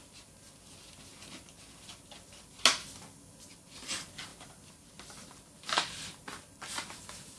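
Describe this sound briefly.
Hands handling cardboard album cases, photocards and packaging: on-and-off rustling with several sharp taps and knocks as items are picked up and set down.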